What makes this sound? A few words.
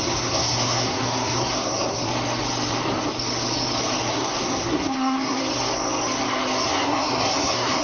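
belt sander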